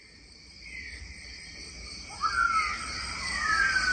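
Sci-fi demo soundtrack played through a home cinema system with four subwoofers: a high, insect-like hum with eerie gliding tones joining about halfway. A deep rumble underneath swells steadily louder.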